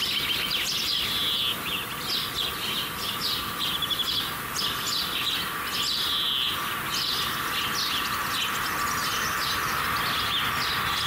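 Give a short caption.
Birds singing in short repeated phrases over faint outdoor background noise.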